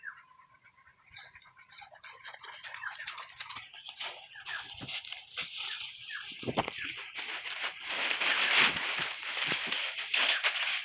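Dry leaf litter crackling and rustling under hands and feet, building up to a loud, hissing crunch over the last few seconds, with a dull thump about six and a half seconds in.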